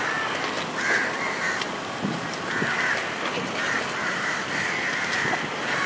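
Crows cawing repeatedly and faintly, a harsh call every second or so, over faint street background.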